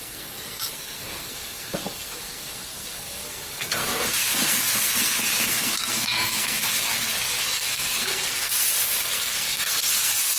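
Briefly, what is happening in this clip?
Meat and onions frying in a large metal pot, sizzling, with scattered knocks of a metal skimmer against the pot.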